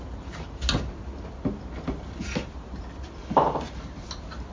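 Grips scraping and clicking on the brass tap fittings under a ceramic basin: a few short, separate scrapes and knocks, the loudest about three and a half seconds in, as the jaws work at nuts stuck fast by corrosion and limescale.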